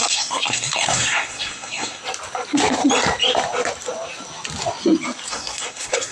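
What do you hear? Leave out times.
Two Rottweilers tugging at and chewing a coconut husk: scattered crunching and scraping of teeth on the fibrous husk.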